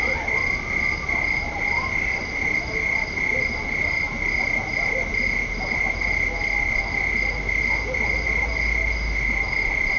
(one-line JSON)
{"title": "Ruelle des Artisans, CILAOS Réunion - 20190120 2300", "date": "2019-01-20 23:00:00", "description": "Paysage sonore nocturne au clair de lune.\nZoomH4N", "latitude": "-21.13", "longitude": "55.47", "altitude": "1223", "timezone": "Indian/Reunion"}